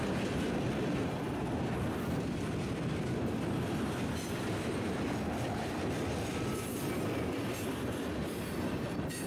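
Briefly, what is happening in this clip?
Freight cars rolling past at close range: a steady loud rumble and clatter of steel wheels on the rails, with a few brief high wheel squeals.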